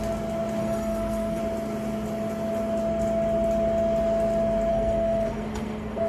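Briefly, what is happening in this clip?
Axiom Precision CNC router's axis drive motors whining in one steady tone over a low hum as the spindle is jogged down from the handheld pendant.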